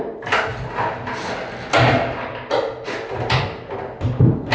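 Mirror cabinet door being handled and fitted at its hinges: a string of irregular knocks, clicks and rattles, loudest about two seconds in and again near the end.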